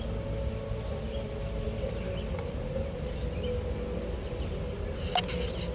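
Bicycle rolling along a dirt trail: a steady low rumble with a faint steady hum, and one sharp click about four and a half seconds in.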